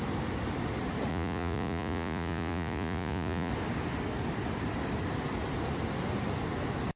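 Floodwater rushing out of a dam's open spillway gates and churning downstream, a loud steady roar. The sound cuts out for an instant near the end.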